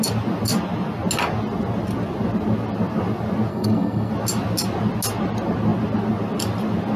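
Casino chips and dice clicking as they are picked up and set down on a felt craps layout: about eight sharp, irregular clicks, over a steady low hum.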